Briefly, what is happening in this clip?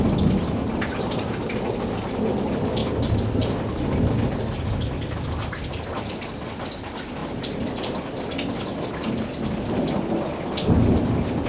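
Thunderstorm: steady heavy rain with thunder rumbling.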